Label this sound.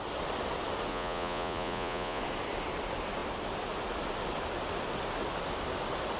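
stream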